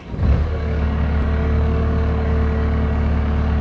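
Caterpillar 907H2 compact wheel loader's diesel engine starting: it comes in suddenly, catches within about half a second and settles to a steady idle, with a faint steady whine over it.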